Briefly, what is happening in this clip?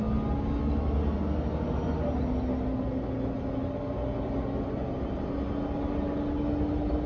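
Inside a 2001 Mercedes-Benz O405NH bus under way: steady low engine and road rumble, with a whine from the ZF automatic gearbox and hub-reduction axle that rises slowly in pitch as the bus gathers speed.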